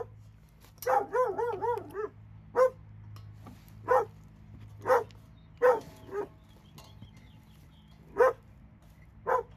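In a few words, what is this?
dog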